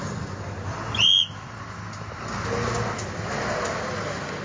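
A whistle blown once, short and sharp, about a second in, over steady vehicle and road noise.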